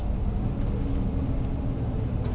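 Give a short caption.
Coach bus running down the road, heard from inside the cabin.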